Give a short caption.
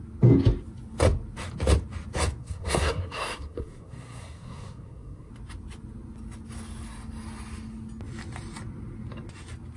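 Metal spoons clinking against a glass mixing bowl as shredded cabbage is tossed with dressing.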